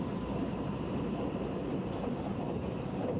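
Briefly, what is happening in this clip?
Tobu Spacia limited express train running at speed, heard from inside the passenger car: a steady rumble of wheels on rail.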